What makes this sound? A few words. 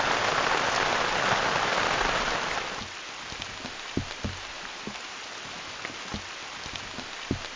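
rain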